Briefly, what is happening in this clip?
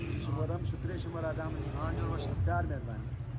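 A man speaking over a steady low rumble of street traffic.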